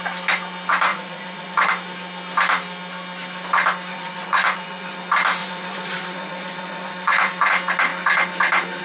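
Pencil scratching short marks on a wooden board, one stroke about every second, then a quick run of five strokes near the end, over a steady low hum.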